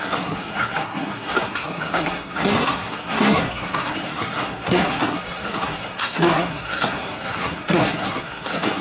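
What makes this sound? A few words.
power press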